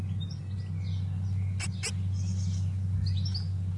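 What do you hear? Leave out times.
Great tits calling at a nest box: scattered chirps and sharp ticks.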